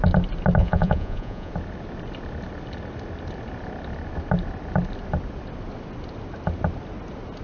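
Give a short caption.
Clicks and knocks heard underwater.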